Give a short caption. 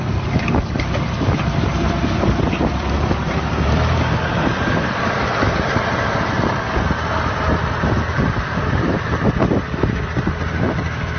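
Tank driving past close by: a steady low engine drone with the clanking and rattling of its tracks.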